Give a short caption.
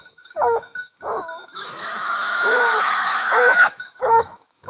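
Scent hounds barking in short, separate barks while they hold a wild boar at bay.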